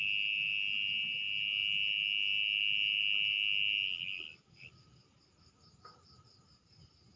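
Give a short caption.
Mole cricket calling from its burrow: a loud, continuous high trill.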